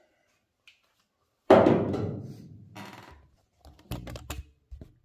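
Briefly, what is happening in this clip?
Handling knocks and clatter: scattered sharp knocks.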